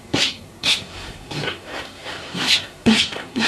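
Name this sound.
pastel stick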